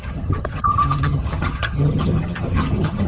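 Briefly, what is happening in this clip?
Low steady rumble in a narrow stone tunnel.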